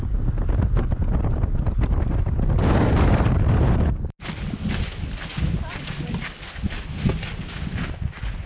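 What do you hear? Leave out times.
Wind buffeting the camera microphone, a dense low rumble.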